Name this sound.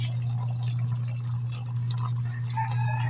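simmering pot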